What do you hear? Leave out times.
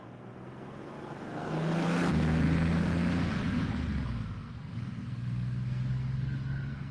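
1986 Porsche 911 Carrera 3.2's air-cooled flat-six being driven hard, its pitch rising through each gear and dropping back at the shifts several times.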